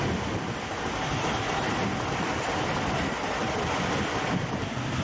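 Small waves breaking and washing up on a sandy shore, a steady rushing sound, with wind buffeting the microphone.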